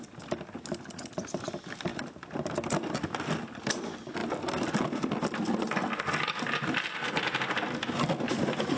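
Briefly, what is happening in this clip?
A steel chain rattling and clinking as it is unlocked and pulled off a cardboard box, with a padlock being handled. The clatter is dense and loud for most of the time.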